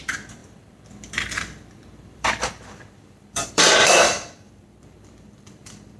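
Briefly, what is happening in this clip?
Eggs cracked one after another against a stainless steel mixing bowl.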